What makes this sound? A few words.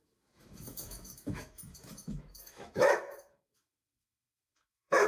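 dog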